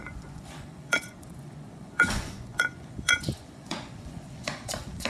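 Small hammer striking geode rock on a stone slab: four sharp, ringing clinks, the first on its own and three more in quick succession, then a few lighter taps. A child is trying to crack the geode open.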